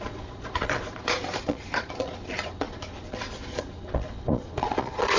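Cardboard trading-card box being handled and opened and its metal tin slid out: scattered scrapes and rustles with a few sharper knocks.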